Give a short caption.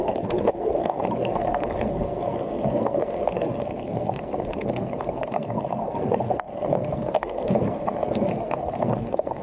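Underwater noise picked up by the camera: steady gurgling and sloshing of water, with a constant crackle of small clicks.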